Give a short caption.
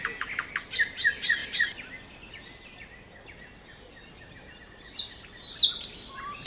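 A songbird singing in phrases of quick, high chirps and trills.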